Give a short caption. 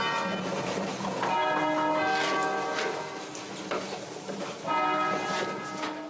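A concerto of five rope-rung church bells on swinging wheels (largest bell E-flat, cast 1890–1950 by Barigozzi, Ottolina and De Poli) ringing a solemn festive peal: a dense run of overlapping strikes.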